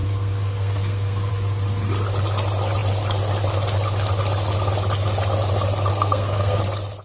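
Mutton curry boiling hard in an open pressure cooker over a high flame: steady bubbling and spattering that grows busier about two and a half seconds in, over a steady low hum. It stops suddenly near the end.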